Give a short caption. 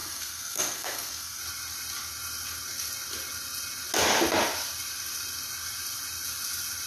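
Scattered clicks and knocks of a plastic food container being handled and opened, one sharp click the loudest.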